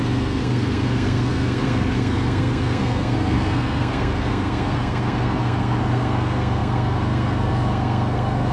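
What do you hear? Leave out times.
Harley-Davidson bagger's V-twin engine and exhaust running at road speed, a steady deep engine note under road and wind noise.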